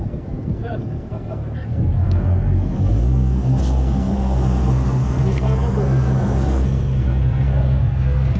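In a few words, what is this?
boat engine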